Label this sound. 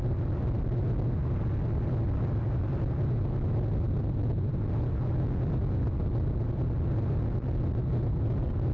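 rumble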